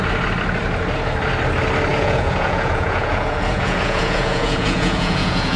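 Big-rig truck's 500 hp Cummins diesel engine running steadily at idle, a constant deep hum with a faint higher steady tone over it.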